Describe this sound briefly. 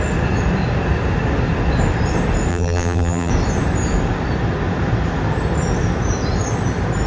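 Cabin running sound of a Yokohama Municipal Subway 3000N-type train with Mitsubishi IGBT-VVVF control: a steady wheel-and-track rumble with a faint motor whine as it runs into a station.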